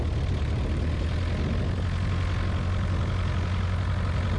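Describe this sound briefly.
Cessna 140A's four-cylinder engine and propeller running steadily at low taxi power while the plane taxis.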